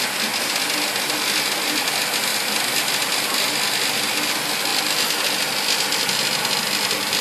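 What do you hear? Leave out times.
Steady electric hum over a constant hiss from running aquarium equipment, unchanging throughout.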